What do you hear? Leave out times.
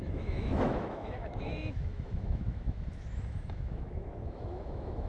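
Wind buffeting an action camera's microphone during a paraglider flight: a loud, uneven rumble that swells and eases, with a few brief snatches of voice under it.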